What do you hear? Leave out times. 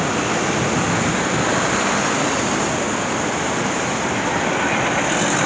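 Steady city street traffic noise: a continuous rumble and hiss of passing vehicles.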